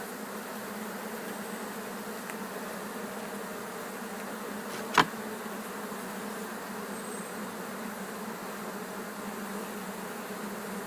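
Honeybees buzzing around an opened hive, a steady dense hum from the colony on the frame. One sharp click about four and a half seconds in.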